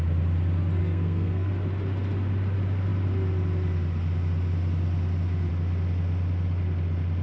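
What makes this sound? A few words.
diesel engine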